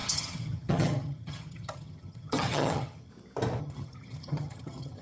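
Water being swished and splashed by hand in a steel bowl of soaking cloves, in about four short bursts roughly a second apart.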